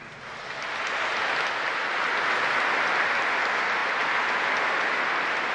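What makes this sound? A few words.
applause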